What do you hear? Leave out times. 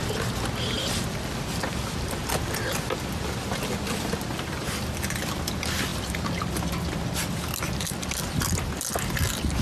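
Young raccoons paddling and pawing through water in a shallow plastic tub: splashing and trickling, with many small sharp clicks and taps throughout.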